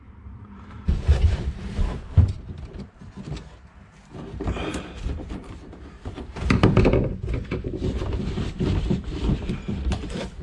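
Irregular knocks, clicks and scrapes of a gloved hand working in the cramped bow compartment of a fibreglass sailboat, handling the drain hose and the bolted pad-eye fitting. The sounds come in several spells, the loudest about six and a half seconds in.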